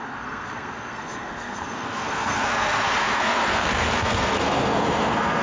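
A car driving past: tyre and engine noise swells to a peak about four seconds in, then eases off slowly.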